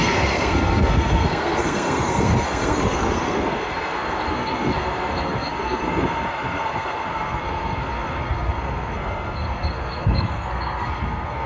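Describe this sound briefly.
Long intermodal freight train of container and trailer wagons rolling past close by: a steady rumble and clatter of wheels on rails.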